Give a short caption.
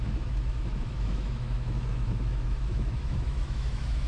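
Car driving on a wet road in the rain, heard from inside the cabin: a steady low rumble of engine and tyres with the hiss of spray off the wet tarmac.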